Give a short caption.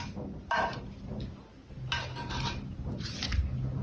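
Kitchen tongs turning roasted turkey wings in a glass baking dish.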